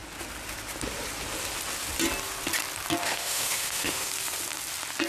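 Chopped onions, green chillies and curry leaves sizzling in hot gingelly (sesame) oil in a large pan. A metal slotted ladle stirs them, scraping and now and then clinking against the pan.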